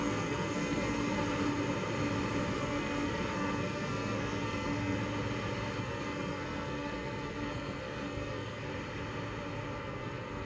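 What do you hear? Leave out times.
Boeing 747-400F's four jet engines after landing: a steady rumble with held whining tones, slowly fading as the freighter rolls away along the runway.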